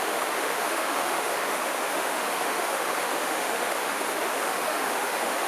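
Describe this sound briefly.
River water running, a steady, even rush of flowing water with no breaks or single splashes standing out.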